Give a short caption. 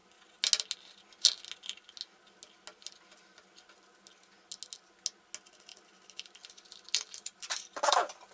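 Small precision screwdriver clicking and scraping against the screws and thin metal casing of a Toshiba 2.5-inch laptop hard drive as it is unscrewed and its cover pried off. Scattered sharp metallic ticks, with a few denser clattering stretches.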